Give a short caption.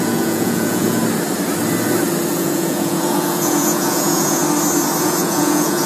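CNC router spindle running steadily with a whine while its bit cuts grooves into a sheet panel.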